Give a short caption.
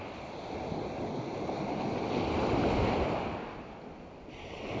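Sea surf breaking and washing up a sandy beach.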